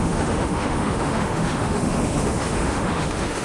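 Storm wind blowing hard across the microphone with heavy rain, a loud, steady rushing noise.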